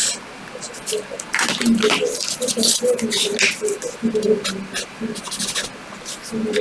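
Marker pens drawing on paper: a faint run of short scratchy strokes, busiest in the middle.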